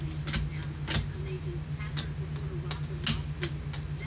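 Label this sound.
trading cards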